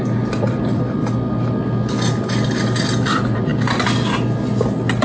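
Soft sucking and slurping through thin straws from small plastic juice barrels, in a few short hissy patches, over a steady low hum. A single sharp click of plastic comes about five seconds in.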